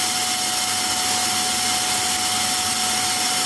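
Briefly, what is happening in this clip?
Electric vacuum cleaner running steadily, an even rushing noise with a constant whine.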